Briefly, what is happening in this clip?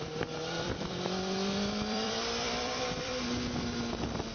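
Honda CBR600 F2's inline-four engine running on the move over steady wind buffeting.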